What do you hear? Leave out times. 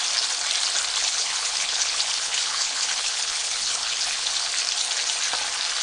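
Masala-marinated fish pieces deep-frying in hot oil in a kadai: a faint, steady sizzle of bubbling oil.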